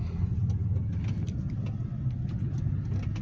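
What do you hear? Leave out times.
Traffic and engine rumble heard from inside a car cabin while driving slowly through busy traffic.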